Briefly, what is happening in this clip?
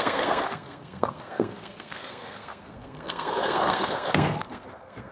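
Masking plastic and tape being handled.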